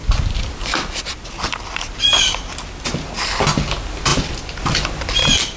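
Short high-pitched animal calls, repeated a few seconds apart, among scattered sharp clicks and rustling.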